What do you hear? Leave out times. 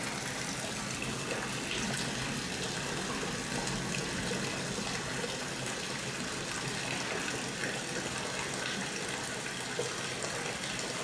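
Heavy thunderstorm rain falling steadily: a constant rush of water with scattered small drips and splashes.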